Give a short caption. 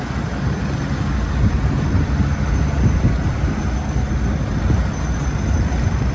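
Twin outboard motors of a small boat running steadily at speed, a low continuous drone, with wind rushing over the microphone.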